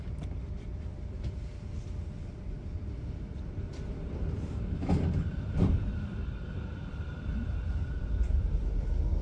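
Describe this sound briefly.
Inside an R-Wagen low-floor tram.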